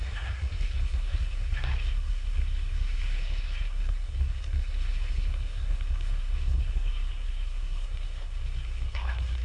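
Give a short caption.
Wind buffeting the microphone of a camera held on a pole outside a car window: a steady, unsteady-textured low rumble, with faint voices now and then.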